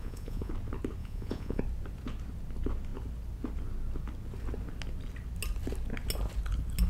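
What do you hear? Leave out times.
A man chewing a mouthful of chunky canned soup with burger meat and vegetables: faint, quick mouth clicks throughout.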